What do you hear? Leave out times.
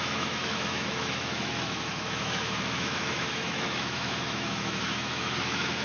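Sonalika DI-50 RX tractor's diesel engine running steadily while the tractor is driven across a wet field, heard close up from the driver's seat.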